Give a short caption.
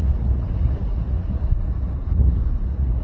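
Wind buffeting the microphone of a camera on a moving mountain bike, mixed with the rumble of the tyres rolling over a dirt trail.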